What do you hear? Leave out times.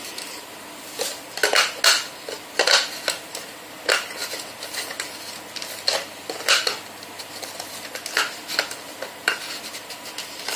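Sharp plastic clicks and knocks, scattered and irregular, from the housing of a pink mini desktop bead vacuum being handled and pushed together as she tries to refit it after opening it.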